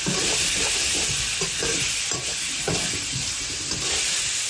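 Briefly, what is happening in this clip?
Pork pieces with onion frying in oil in a metal kadai, a steady sizzle, while a perforated metal ladle stirs them and scrapes and clinks against the pan.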